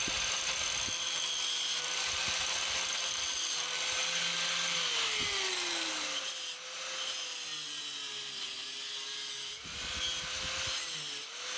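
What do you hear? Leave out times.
Angle grinder cutting into a steel axe head: a steady motor whine that sags in pitch each time the wheel bites into the steel and climbs back between passes, over a constant high hissing grind.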